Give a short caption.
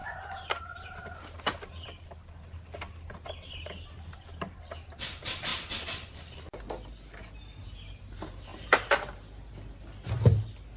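Chickens clucking.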